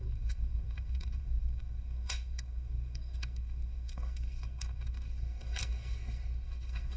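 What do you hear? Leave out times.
Scattered light clicks and taps of a thin pry tool and gloved hands working around a laptop's motherboard and heatsink.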